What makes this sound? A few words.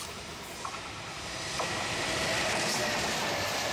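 freight train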